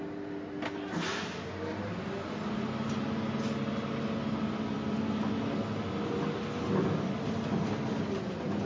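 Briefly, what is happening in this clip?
City bus diesel engine idling steadily while stopped, heard from inside the bus.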